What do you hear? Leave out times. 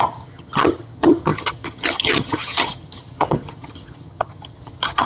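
Trading cards and their foil pack wrappers being handled: scattered clicks and taps of cards being flipped and set down.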